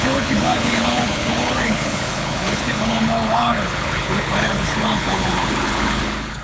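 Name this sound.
machinery engine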